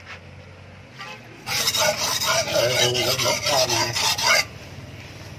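Steel billhook blade being sharpened on a reddish whetstone: rapid back-and-forth rasping strokes for about three seconds, then it stops.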